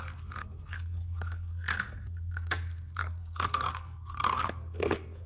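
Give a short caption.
Dry, hard edible clay (Turkistan white) being bitten and chewed in close-up: a rapid, irregular run of loud crunches and crackles.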